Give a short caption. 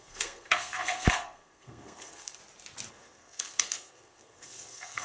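Handling noises: rubbing and scraping with scattered sharp knocks and clatters.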